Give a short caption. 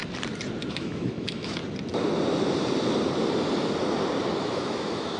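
Ocean surf breaking and washing up a sandy beach, with wind on the microphone, the rush swelling and easing in long surges.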